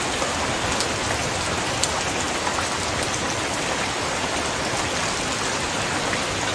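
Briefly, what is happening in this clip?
Heavy rain falling steadily: a dense, even hiss of many drops, with now and then a sharper single drop ticking through.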